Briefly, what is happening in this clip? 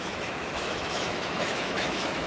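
Empty covered hopper grain cars of a freight train rolling past: a steady rumble and clatter of steel wheels over the rail joints.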